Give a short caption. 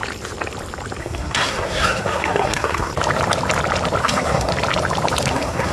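Fish-head and banana-stem curry boiling in a pot, a bubbling hiss with occasional clinks of a spoon against the pot.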